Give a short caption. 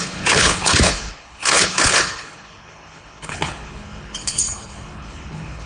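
Hand tools working on the car's suspension bolts: six short bursts of metal clicking, like a ratchet wrench being stroked.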